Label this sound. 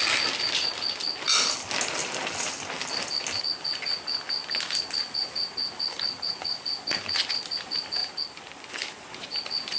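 insect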